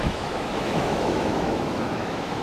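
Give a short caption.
Small surf breaking and washing up the sand at the water's edge, swelling and easing, with wind buffeting the microphone.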